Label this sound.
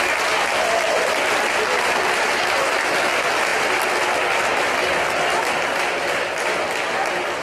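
crowd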